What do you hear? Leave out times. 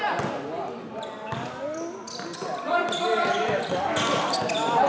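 Voices calling out and chattering throughout, echoing in a large gym, with a basketball bouncing on the court floor as it is dribbled.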